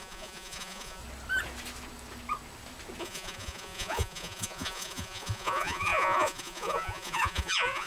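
Spitz puppies squeaking and whining: a few short high squeaks, then a run of cries about five and a half seconds in and the loudest, sharpest squeal about seven and a half seconds in.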